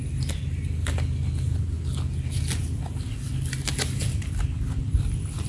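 Young goats cropping and chewing grass: faint, scattered tearing and crunching clicks over a steady low rumble.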